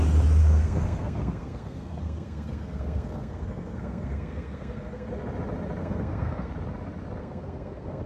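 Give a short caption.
Road traffic on a wet street: engines and a steady hiss of tyres on the wet road.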